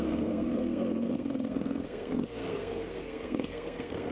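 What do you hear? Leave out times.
Husqvarna WR 250 two-stroke dirt bike engine running under load.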